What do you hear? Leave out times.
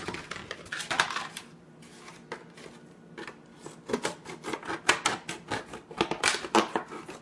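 Scissors cutting through a thin plastic gallon jug: a quick, irregular run of crisp snips and crunches as the blades bite and close, with short pauses as the jug is turned.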